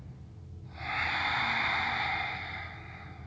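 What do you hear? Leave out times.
A woman breathing slowly and deeply while holding a yoga stretch.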